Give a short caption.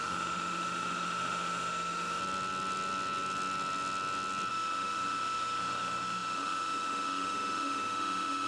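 E-flite Apprentice S 15e's electric motor and propeller in flight, recorded on board.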